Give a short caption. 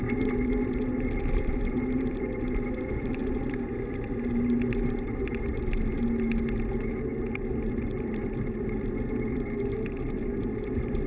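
Riding noise from a Xiaomi M365 Pro electric kick scooter on pavement: a steady low rumble of tyres and wind on the microphone, with a faint tone that drifts in pitch, amid passing car traffic.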